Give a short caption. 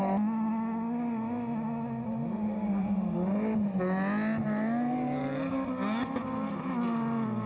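Autocross race cars' engines revving hard on dirt, the pitch rising and falling with gear changes and throttle lifts.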